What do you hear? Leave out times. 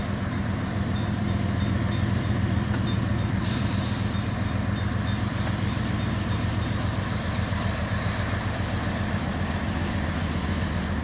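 Diesel engines of two CSX GE road locomotives running steadily as they lead a train of tank cars past, a low, even engine drone.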